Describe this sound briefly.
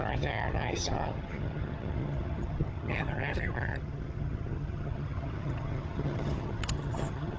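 Soft, whispered speech in a few short bursts over a steady low rush of outdoor background noise.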